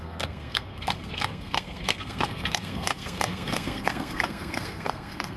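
Horse's hooves clip-clopping on cobblestones as a horse-drawn carriage passes, about three steps a second, loudest midway and fading near the end.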